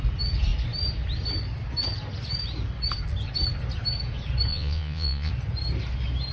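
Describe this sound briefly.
Small birds chirping.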